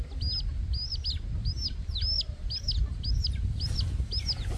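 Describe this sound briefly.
A chick peeping.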